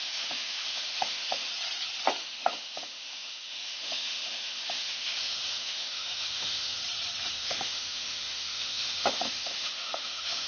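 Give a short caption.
Ground beef sizzling in a hot pot while a wooden spatula breaks it up and stirs it, knocking against the pot every so often, sometimes several times in quick succession.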